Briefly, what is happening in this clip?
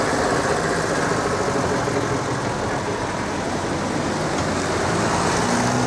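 Road traffic at close range: cars and a small road tourist train driving past.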